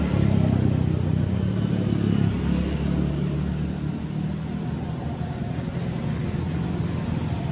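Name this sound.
engine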